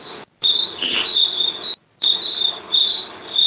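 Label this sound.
insect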